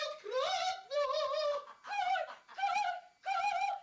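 A high voice singing opera-style: about six short held notes, each with a wide, wavering vibrato, separated by brief breaks.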